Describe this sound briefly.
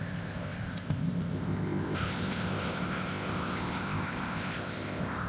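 Racing motorcycle engines running at speed on the circuit.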